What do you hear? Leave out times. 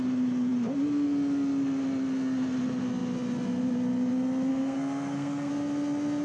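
Yamaha YZF-R6 sport bike's inline-four engine running at high revs as the bike is ridden hard through a series of bends, with wind rushing past.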